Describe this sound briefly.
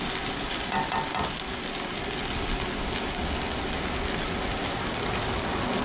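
Corn tortilla tacos filled with beef and cheese frying in oil in a frying pan, with a steady sizzle.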